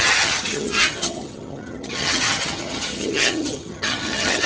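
Many domestic pigeons cooing together in a loft, overlapping low, wavering coos, with several brief rustling sounds among them.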